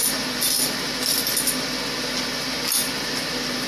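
Socket wrench working a spark plug loose from a Honda lawnmower engine: three short bursts of metallic clinking in the first second and a half, then a single sharp metallic click about three seconds in, over a steady low hum.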